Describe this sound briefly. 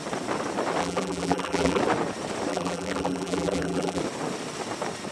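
V-22 Osprey tiltrotor running, its two proprotors and engines giving a steady roar that swells and fades as it hovers low over the deck.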